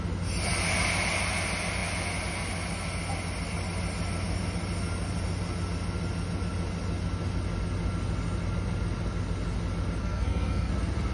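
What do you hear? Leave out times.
DE10 diesel-hydraulic locomotive idling with a steady low engine drone.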